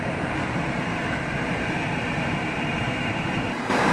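CNC oscillating knife cutting machine running with a steady mechanical whooshing noise as its tool head works over a door mat. Just before the end, the noise jumps suddenly louder and brighter.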